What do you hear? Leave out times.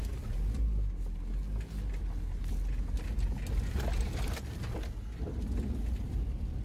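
Vehicle driving over rough dirt ground, heard from inside the cabin: a steady low engine and road rumble with frequent short knocks and rattles.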